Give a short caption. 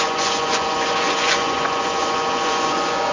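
Cloth swishing as a sheet of printed fabric is spread onto the bed of a clicker die-cutting press, over the steady hum of the press's motor.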